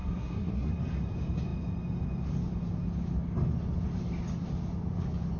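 Munich U-Bahn Type C2 train running: a steady low rumble of wheels on rail with a faint steady motor hum.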